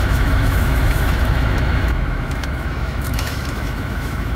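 Low, steady rumble of a car heard from inside the cabin, easing a little toward the end.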